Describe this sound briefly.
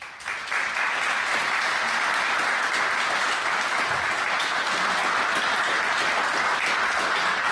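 Audience applauding.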